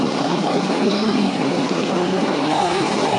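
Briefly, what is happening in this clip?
The small engines of a string of dernies, motorised pacing bikes, running steadily as they lead racing cyclists past one after another.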